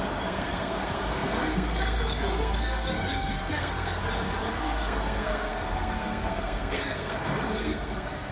Cra., Villavicencio, Meta, Colombia - Local de entretenimiento WEBOX
Sonido ambiente de local de entretenimiento basado en consolas de vídeo juegos, llamado WEBOX que abre de diez de la mañana a diez de la noche en la sexta etapa de la esperanza.
14 November 2017, ~17:00